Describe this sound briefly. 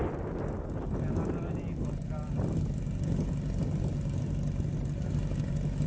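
Portable fire pump's engine idling steadily before a competition run.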